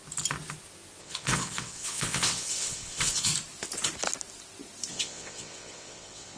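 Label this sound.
amplifier case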